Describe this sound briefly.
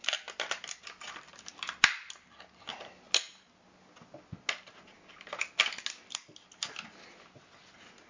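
Hard plastic case of a laptop battery pack cracking and snapping as it is pried apart with pliers: a run of irregular sharp clicks and cracks, with a few louder snaps.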